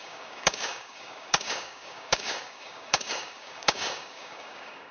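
Five unsuppressed shots from a Springfield XD-M Elite 9mm pistol firing 147-grain subsonic rounds, about one every 0.8 seconds. Each sharp crack trails off in an echo.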